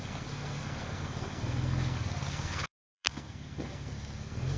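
1996 Lexus LX450's 4.5-litre inline-six running at low revs as the truck crawls through a muddy rut, swelling briefly twice, with tyres churning through mud and water. The sound cuts out for a moment about two and a half seconds in.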